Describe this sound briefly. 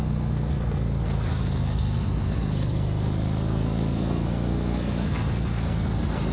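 1979 Harley-Davidson Ironhead Sportster's air-cooled 1000 cc V-twin running under way on the road, its note rising and falling with the throttle several times.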